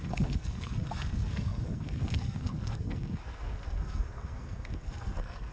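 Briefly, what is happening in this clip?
Sea water splashing and sloshing around a kayak and its camera in a swell, with heavy wind rumble on the microphone.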